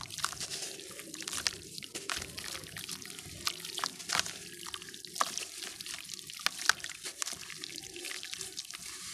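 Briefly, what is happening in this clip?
A lump of dry, powdery ash crushed and crumbled by hand, crackling as it breaks apart and falling into a basin of water.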